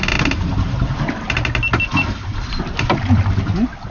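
Fishing reel clicking in two short runs of rapid, even clicks while a hooked fish is played, over a low rumble from the boat on the water.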